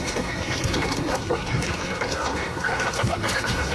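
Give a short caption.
A crowded flock of chickens clucking and calling.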